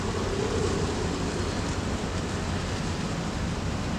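Steady rushing wind noise on the microphone over open harbour ambience, with a faint steady hum in the first second and a half.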